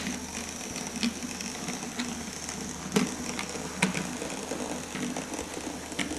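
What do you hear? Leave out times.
OO gauge Hornby J94 model steam locomotive crawling slowly with coal wagons under a TCS M1 DCC decoder: a small motor-and-gear whirr with scattered irregular clicks.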